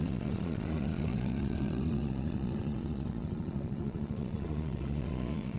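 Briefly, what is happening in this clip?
ATV engine running steadily as it climbs a rough mountain track.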